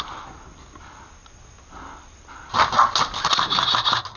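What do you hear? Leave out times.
Footsteps on dry dirt with gear and rifle rattling as a player shifts position in cover.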